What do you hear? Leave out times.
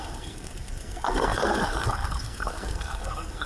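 Water splashing and dripping as a small landing net is worked through the water beside an inflatable boat.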